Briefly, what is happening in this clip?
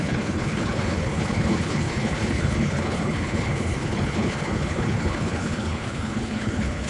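Steady low whirring noise of a kitchen exhaust fan running over the stove during deep-frying.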